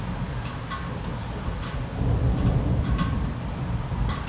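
Low rolling rumble of thunder that swells about two seconds in, over steady rain, with irregular water drops tapping on a hard surface.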